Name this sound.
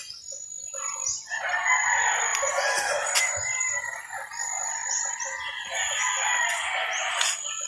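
rooster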